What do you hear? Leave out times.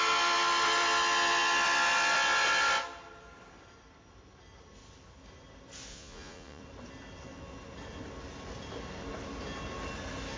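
Norfolk Southern diesel locomotive 7006's multi-chime air horn sounding the grade-crossing signal: two long blasts, a short one.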